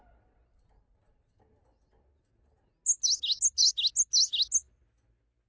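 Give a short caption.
Cinereous tit (gelatik batu) singing.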